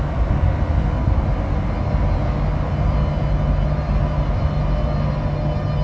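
SBB ETR 610 electric train pulling slowly along the platform, giving a steady rumble with a low electric hum from its traction equipment.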